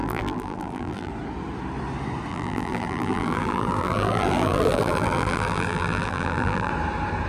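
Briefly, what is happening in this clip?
Road traffic on a two-lane highway.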